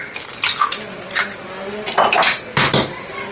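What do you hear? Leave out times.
Eggs being cracked one after another on the edge of a mixing bowl.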